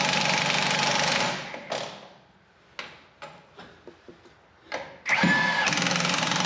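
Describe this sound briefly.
Power torque wrench running lug nuts onto a truck wheel in about six bursts, each spinning up with a rising whine into a steady run.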